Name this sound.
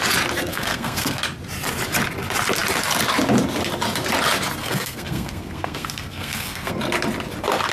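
newspaper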